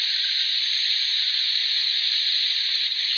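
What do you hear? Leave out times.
A steady, even hiss, mostly high-pitched, holding at the same level with no breaks.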